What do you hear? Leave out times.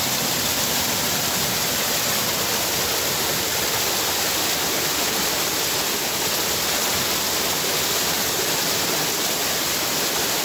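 A waterfall rushing.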